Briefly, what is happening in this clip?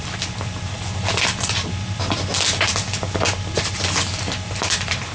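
Plastic comic-book bag crinkling and rustling as it is handled, in irregular sharp crackles.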